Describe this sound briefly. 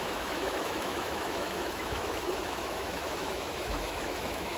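Small stony woodland stream flowing fast over rocks and riffles: a steady rush of running water.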